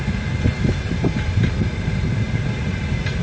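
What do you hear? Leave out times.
EP20 electric locomotive and its double-deck passenger coaches rolling past with a steady low rumble.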